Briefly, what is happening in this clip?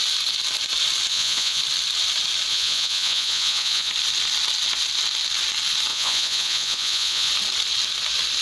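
Shredded cabbage and chicken liver sizzling in a hot wok, a steady frying hiss, with light scrapes and taps of a spatula as the food is stirred.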